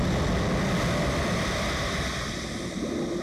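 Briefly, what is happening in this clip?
Soundtrack of a projection-mapping show played over outdoor loudspeakers.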